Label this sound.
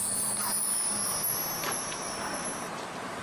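chime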